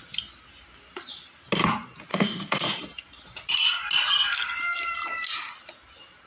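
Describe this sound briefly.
Spoon and plate clinks and knocks of someone eating a meal, scattered sharp taps.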